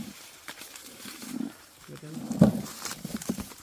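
Dry corn stalks and leaves rustling and crackling as they are pushed through and picked, with one sharp crack about two and a half seconds in, the loudest sound. Short, low vocal murmurs come and go.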